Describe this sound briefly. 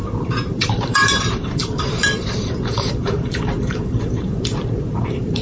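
Metal spoon clinking and scraping on a plate, in several clusters of sharp clinks, as the last noodles are gathered up, with quiet chewing in between.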